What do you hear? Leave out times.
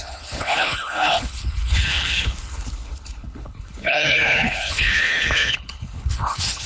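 Young lambs bleating close by.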